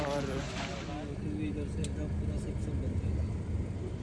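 Low, steady rumble of a motor vehicle running on the road, with a faint steady hum and a couple of light clicks.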